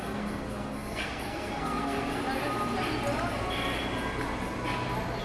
Blvd. Aeropuerto, Cerrito de Jerez Nte., León, Gto., Mexico - Centro comercial Altacia.
Altacia mall.
Walking through the corridors of the mall.
I made this recording on july 24th, 2022, at 12:00 p.m.
I used a Tascam DR-05X with its built-in microphones and a Tascam WS-11 windshield.
Original Recording:
Type: Stereo
Caminando por los pasillos del centro comercial.
Esta grabación la hice el 24 de julio 2022 a las 12:00 horas.
Guanajuato, México, 24 July